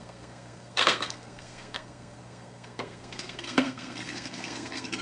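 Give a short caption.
Air from an aquarium air pump bubbling out of small slits cut in airline tubing submerged in a plastic bucket of water, a steady gurgle like a kid blowing bubbles through a straw into a drink.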